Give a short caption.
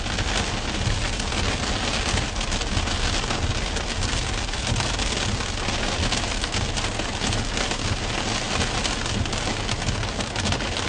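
Heavy rain falling on a car's roof and windshield, heard from inside the cabin as a dense, steady downpour.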